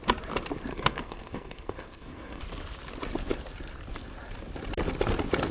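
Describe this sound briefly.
An electric full-suspension mountain bike riding fast down a dirt trail covered in dead leaves. The tyres roll over leaves and earth, with many sharp clicks and rattles from the bike over bumps.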